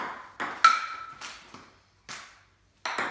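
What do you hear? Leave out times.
Table tennis rally: a celluloid ball clicking off rubber paddles and the hard top of a Stiga table in a string of sharp clicks, some with a short ringing ping.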